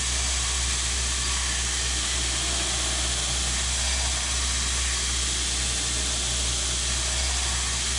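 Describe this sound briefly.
KMG belt grinder running with a forged 52100 high-carbon steel blade held against the belt: a steady grinding hiss over the motor's low hum, as the outline of the blade is ground to profile.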